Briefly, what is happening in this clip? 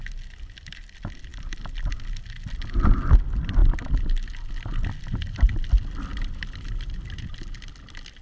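Underwater ambience picked up by an action camera in its housing: a constant fine crackling of clicks over a hiss.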